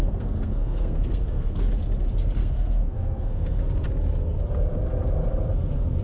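A vehicle on the move: a steady low rumble of engine and road, with frequent small rattles and knocks. From about three seconds in, a whine slowly rises in pitch.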